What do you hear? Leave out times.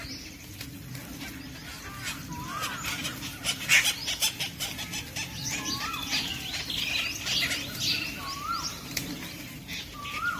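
Many birds chirping and calling.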